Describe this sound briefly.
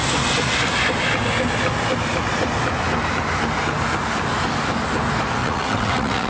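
Steady low engine drone, like a motor idling, with no clear changes.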